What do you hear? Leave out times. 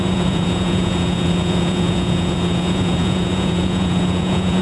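Electric motor and propeller of a HobbyZone Super Cub RC airplane, fitted with an E-flite Park 480 brushless motor, running steadily in flight as heard from the onboard camera. It is a constant low drone with a thin high whine above it and a rush of air noise.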